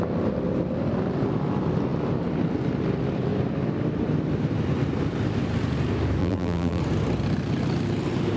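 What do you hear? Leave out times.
Many cruiser motorcycles riding past one after another in a steady stream, their engines running.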